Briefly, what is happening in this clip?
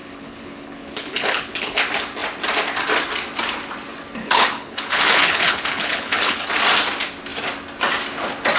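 Clear plastic packaging crinkling and rustling as a 3D-printer filament spool is unwrapped, with irregular clicks and knocks from the spool and plastic parts being handled.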